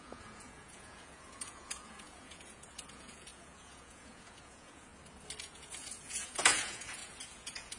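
Tree climber's gear clinking and knocking against the trunk: a few light clicks, then a cluster of clatters with one louder knock about two-thirds of the way through. The chainsaw is not running.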